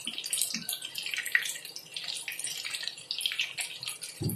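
Marinated chicken pieces deep-frying in hot oil in a kadai: sizzling with a dense, irregular crackle of pops. A single dull knock sounds near the end.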